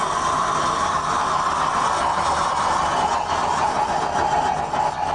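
Candy corn burning in molten potassium chlorate in a test tube: a loud, steady rushing hiss with a whistling tone that slowly drops in pitch. It is the sound of the sugar's rapid oxidation by the chlorate.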